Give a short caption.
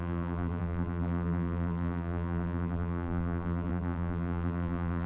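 Car cabin noise while driving at road speed: a steady low engine hum under tyre and road rumble.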